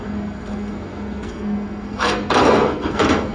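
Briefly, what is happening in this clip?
MIG welder laying short tack welds on thin, old sheet metal at a low setting, kept low so as not to blow holes: a sputtering burst of arc.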